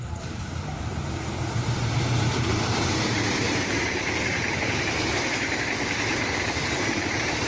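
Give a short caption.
Diesel-hauled passenger train passing at speed: the rumble builds as the locomotive nears.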